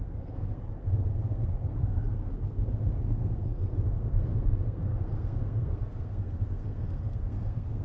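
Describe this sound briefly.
Propeller and motor of a large radio-controlled scale model Dewoitine D.26 droning as it flies overhead.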